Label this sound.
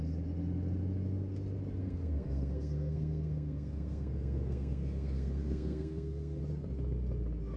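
drifting car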